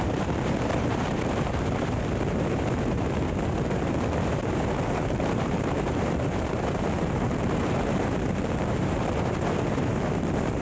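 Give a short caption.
Steady wind rush over the camera microphone on a Honda CTX1300 motorcycle cruising at road speed, with the bike's running and road noise beneath it.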